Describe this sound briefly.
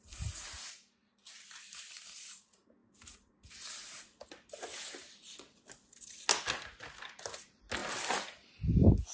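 Kinetic sand being pressed and scraped into plastic sand molds and the molds handled and lifted off: a string of soft crunching, rustling strokes with light taps on plastic.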